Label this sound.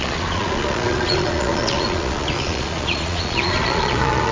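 red deer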